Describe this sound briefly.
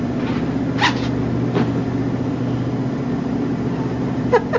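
Steady low engine hum of a naval patrol boat heard below decks, with scattered clicks and knocks of galley cupboards and utensils being handled.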